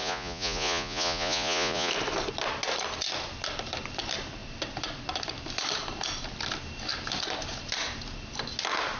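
Hollow plastic stacking cubes clattering against each other and a high chair's plastic tray as a toddler handles and nests them: an irregular run of quick clicks and taps, with a tight cluster about eight and a half seconds in.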